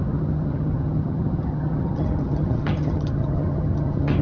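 Steady rush of a jet airliner cabin as heard from a window seat: engine and airflow noise during the climb after takeoff. Two brief clicks come about two and a half and four seconds in.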